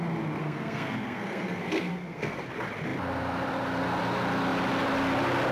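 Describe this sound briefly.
Car engines revving hard up and down through the gears.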